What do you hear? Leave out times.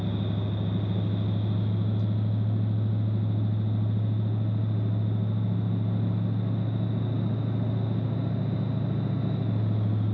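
Vehicle engine running at a steady cruising speed, a constant drone with a high whine above it, stepping slightly in pitch a few times.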